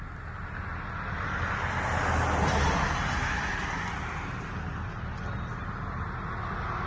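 Outdoor sound of bystander phone footage of a night-time crash scene, heard as a steady rushing noise that swells about two and a half seconds in, with a man's voice coming in near the end.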